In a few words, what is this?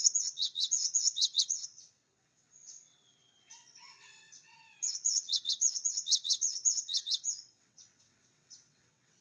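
tit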